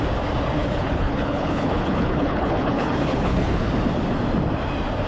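Double-stack intermodal freight cars rolling past: a steady rumble of steel wheels on the rails with some clickety-clack.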